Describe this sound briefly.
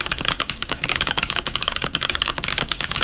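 Fast, continuous typing on an Alice-layout mechanical keyboard in an acrylic case, fitted with lubed and filmed Cherry MX Brown tactile switches.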